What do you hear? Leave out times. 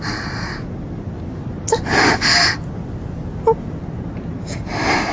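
A girl's shaky, gasping breaths, voice-acted.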